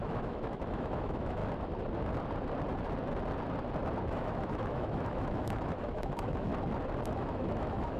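Steady wind noise buffeting the microphone while riding a motor scooter, with the scooter's running and road noise mixed in.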